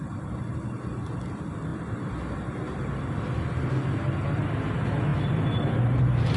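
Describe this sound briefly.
Road vehicle engine running with a steady low rumble that grows gradually louder.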